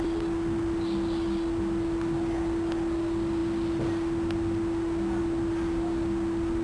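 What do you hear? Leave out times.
A steady, unchanging pure tone at one low-middle pitch, with a few faint clicks.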